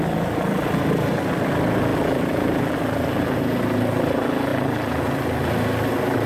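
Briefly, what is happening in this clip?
Twin-turbine Eurocopter EC135 helicopter taking off and climbing overhead, its main rotor and ducted Fenestron tail rotor running at take-off power. The sound holds loud and steady throughout.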